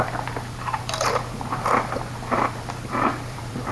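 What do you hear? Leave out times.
Doritos Flamin' Hot Limón tortilla chips being chewed.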